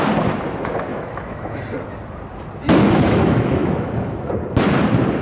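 Three loud firework bangs, about two seconds apart, each trailing off in a long echoing rumble; the middle bang is the loudest.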